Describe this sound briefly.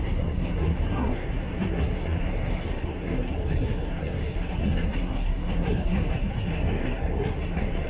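Passenger train carriage running along the track: a steady rumble, with the wheels clacking over rail joints now and then, heard from inside the carriage.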